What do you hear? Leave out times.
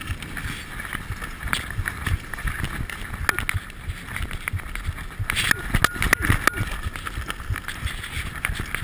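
Mountain bike being ridden over a gravel and dirt trail: a steady noise of tyres on loose ground and the bike rattling, with wind on the microphone.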